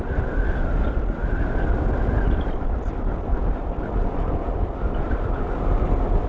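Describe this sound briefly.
Motorcycle riding at speed: a steady rush of wind and engine noise.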